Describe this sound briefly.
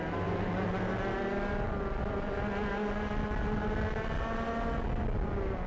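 Racing kart engine heard from the driver's helmet at speed.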